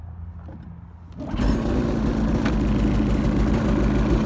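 2011 Arctic Cat M8's 800cc two-stroke twin starting up. After a low steady hum, it catches about one and a half seconds in and settles straight into a steady, busy idle.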